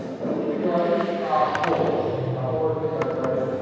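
A person's voice, talking or chanting, with a few short sharp clicks partway through.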